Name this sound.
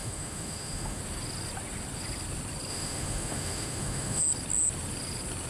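insects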